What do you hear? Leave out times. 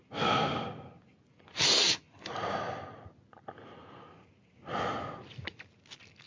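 A man breathing heavily.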